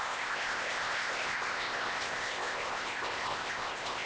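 Audience applauding: loud, dense, steady clapping.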